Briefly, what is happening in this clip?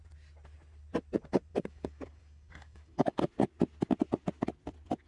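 Grass clumps being planted into soil by hand: a run of irregular sharp taps and knocks, some in quick clusters, as the earth is pressed and patted down.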